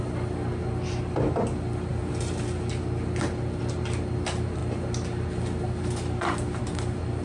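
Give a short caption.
Knocks and taps of a mug and tarot cards being set down and handled on a table.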